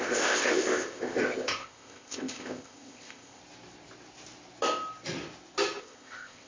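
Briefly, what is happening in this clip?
Dishes, pots and utensils clattering and clinking at a kitchen sink in irregular bursts.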